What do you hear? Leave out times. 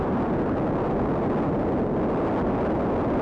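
Loud, steady rushing of wind on the microphone of a glasses-mounted camera while riding a bicycle.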